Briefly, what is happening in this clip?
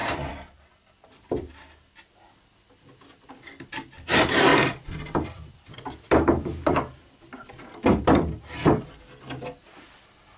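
Timber boards slid along and laid onto a wooden shelf frame: wood scraping against wood in a series of separate strokes, with a few knocks as boards settle.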